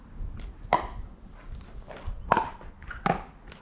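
Pickleball paddles striking the hard plastic ball in a rally: four sharp pops at uneven spacing, with fainter taps in between.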